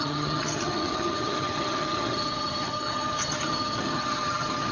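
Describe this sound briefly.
A steady mechanical running sound from a motorized shop tool during a tire puncture repair.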